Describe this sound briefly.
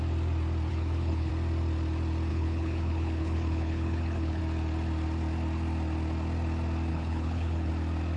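Kawasaki Ninja H2 SX SE+ supercharged inline-four engine idling steadily.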